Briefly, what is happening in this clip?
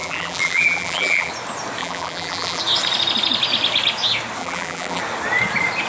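Small songbirds calling outdoors.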